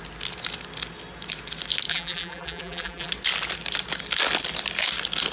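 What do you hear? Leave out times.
Foil wrapper of a trading-card pack being torn open and crinkled by hand.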